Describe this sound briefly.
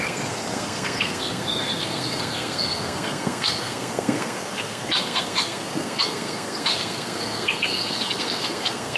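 Several wild birds calling: many short high chirps and trills.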